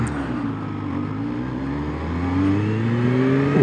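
Kawasaki Z H2 SE's supercharged inline-four engine pulling away from a stop, its note steady at first and then rising in pitch as the bike accelerates through the second half.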